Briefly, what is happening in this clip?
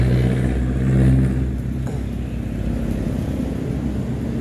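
Motor vehicle engine running with a steady low drone, as from road traffic.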